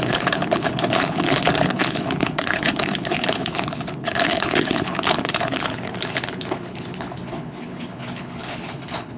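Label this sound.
plastic bag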